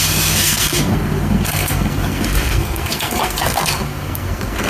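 Plastic cover film on a diamond painting canvas crinkling and crackling as the canvas is handled, with a brief hiss at first and scattered sharp crackles about a second in and again just before four seconds.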